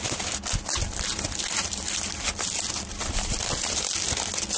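Bubble wrap packaging crinkling and crackling as it is handled and unwrapped, in quick irregular crackles.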